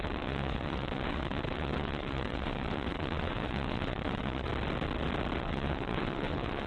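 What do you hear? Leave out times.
Go-kart engine running hard at close range, heard from on board while the kart laps. The sound is loud and even throughout, with no breaks.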